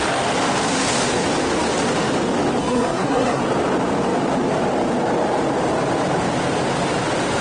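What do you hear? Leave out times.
Steady, loud rushing noise of water around a flume-ride boat moving through a dark show scene, with no distinct events.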